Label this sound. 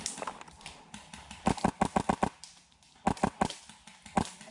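airsoft gun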